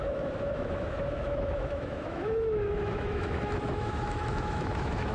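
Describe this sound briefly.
Brushless electric motor of a Zelos 48 RC catamaran converted to 10S, running at speed with a steady whine over the rush of water along the hull. The whine shifts pitch in steps as the throttle changes.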